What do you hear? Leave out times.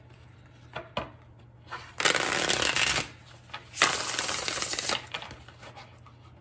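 A new Witch's Tarot deck being shuffled by hand.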